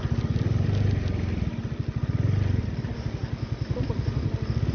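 Motorcycle engine running with a rapid, even low putter, the level swelling and easing a little.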